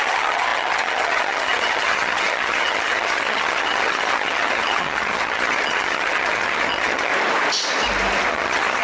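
Audience clapping, a dense, steady applause that keeps on throughout.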